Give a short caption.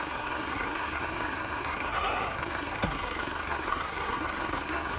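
Tractor engine running steadily while a rooster crows and hens cluck.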